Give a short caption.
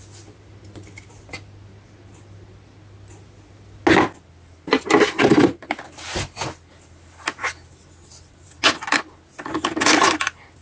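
Plastic toy kitchen pieces being handled: irregular clicks, knocks and rubbing as parts are moved and set down, in scattered clusters, with a faint steady low hum beneath.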